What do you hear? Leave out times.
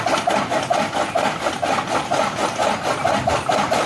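Bull-driven gear toka fodder cutter running, its flywheel blades chopping green fodder as it is fed in, in a rapid, steady run of chopping strokes.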